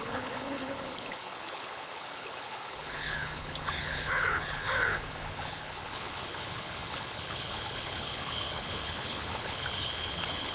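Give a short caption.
Wild outdoor ambience.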